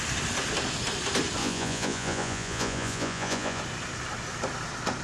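Trailers of a heavy road train loaded with steel rails rolling past on a gravel road: steady tyre noise over gravel, with irregular clicks and knocks from the wheels, load and trailer frame.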